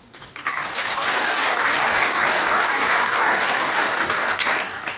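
Audience applauding: a dense spatter of clapping that builds up within the first second, holds steady, and dies away near the end.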